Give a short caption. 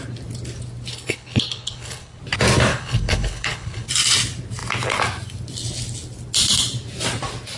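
Small plastic novelty containers being handled and pried open by hand: irregular plastic clicks, snaps and scrapes, many short sounds at uneven intervals.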